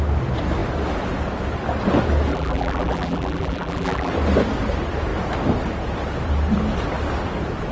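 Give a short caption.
Small waves of a calm sea lapping and washing against shoreline rocks, with a few soft splashes, and wind rumbling on the microphone.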